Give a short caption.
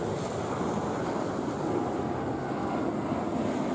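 Ocean surf breaking and washing over the boulders of a rock jetty: a continuous rush that swells louder as each wave breaks.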